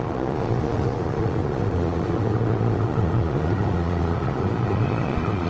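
Electric commuter train, a Silverliner V multiple unit, running past on elevated track: a steady low rumble with a hum that swells a little in the middle.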